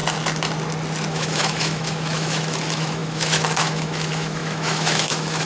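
Plastic cling film crinkling and crackling as it is pulled and folded around a ball of dough. It comes in several short bursts, the loudest about three and a half seconds in, over a steady low hum.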